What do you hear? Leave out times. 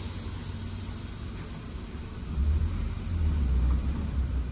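Steady low rumble of a vehicle.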